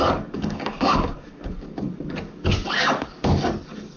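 Braided kayak rudder cord being pulled through a hole in the plastic rudder handle mechanism and drawn tight by hand: several short rubbing, sliding sounds of cord against plastic.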